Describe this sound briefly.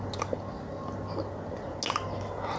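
Soft, non-crunchy chewing of a wet brown clay paste. A few sharp clicks of a metal spoon against a glass dessert cup stand out.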